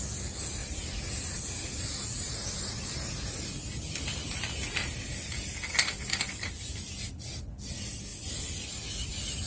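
Aerosol spray-paint can spraying paint onto stone in a steady hiss, with two short breaks about seven and a half seconds in.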